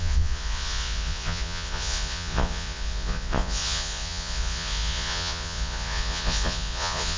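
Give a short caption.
Beaten eggs sizzling in a hot nonstick frying pan while a black slotted spatula folds and scrapes them, with scattered scrapes and clicks against the pan.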